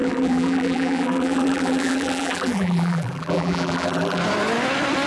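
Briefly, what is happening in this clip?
Rally cars, Mitsubishi Lancer Evolutions among them, driven hard on a gravel stage. The engines rev high and drop over and over through gear changes and lifts. Several passes follow one another, with sudden changes between them.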